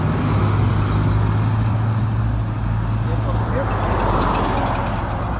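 A car driving by on a paved highway, its tyre and engine noise swelling about three and a half to four and a half seconds in, over a steady low hum.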